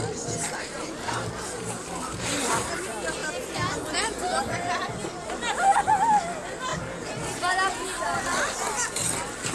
Lónyaytelep, Budapest, Magyarország - Skaters
Ice-skaters on a temporary outdoor ice-rink set up for the holiday season.
Piac tér, Hungary